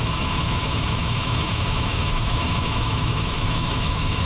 Gas hob ignition
Igniting a gas burner on a kitchen worktop and letting it run. Picked the biggest hob to get the best sound. Recorded to test close-range capability of internal mics on my Google Pixel 6 smartphone. Edited in Adobe Audition.